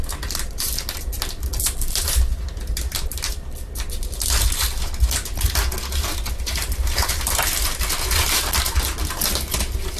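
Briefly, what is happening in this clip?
Foil wrapper of a Donruss basketball trading-card pack crinkling and rustling as it is handled and torn open, with irregular crackles and clicks.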